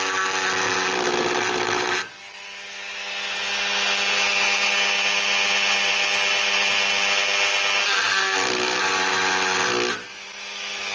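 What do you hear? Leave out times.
Handheld rotary tool running with a steady motor tone, its bit cutting into wood.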